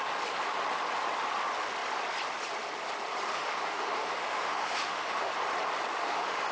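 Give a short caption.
Steady road and engine noise inside a moving car's cabin, sped up along with the footage, with a few faint ticks.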